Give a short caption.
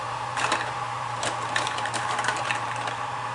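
Kitchen utensils clinking and rattling as a cluttered kitchen drawer is rummaged through: scattered light clicks.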